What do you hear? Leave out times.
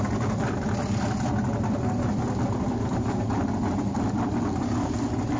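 Dirt modified race car's V8 engine idling loudly and steadily.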